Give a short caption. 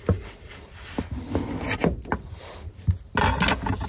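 Meal-preparation handling sounds on a wooden cutting board: bowls and utensils clinking and knocking, with a plastic bag rustling.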